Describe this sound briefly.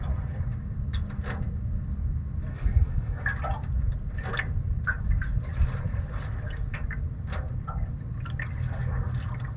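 Small choppy waves slapping and lapping irregularly against a canoe hull, over a steady low rumble of wind buffeting the microphone.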